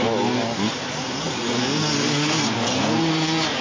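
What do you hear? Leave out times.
Enduro dirt bike engine revving up and down in short bursts of throttle as it works through deep mud.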